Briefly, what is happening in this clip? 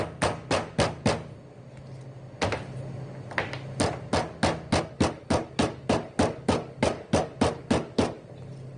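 Metal meat-tenderizing mallet pounding raw beef ribs on a plastic cutting board, tenderizing the meat.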